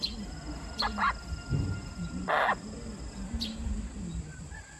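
Eurasian jay giving short, harsh rasping calls, a couple of brief ones and the loudest about two and a half seconds in.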